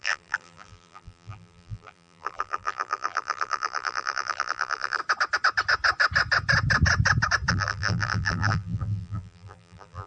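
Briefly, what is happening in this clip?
Chukar partridge calling.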